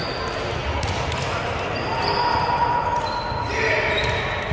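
Indoor volleyball rally: sharp slaps of the ball being played, athletic shoes squeaking briefly on the court floor at several pitches, and indistinct voices of players and onlookers throughout.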